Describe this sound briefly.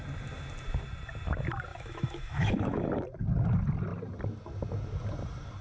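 Underwater sound through a camera housing.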